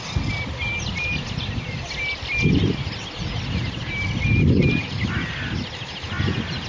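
Outdoor wetland ambience with small birds calling: short high notes repeated in twos and threes, and a fast high trill. Low rumbles come about two and a half seconds in, about four and a half seconds in, and again at the end.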